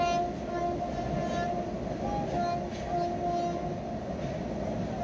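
A train running on the tracks with a steady loud rumble, while a high tone comes and goes in short stretches.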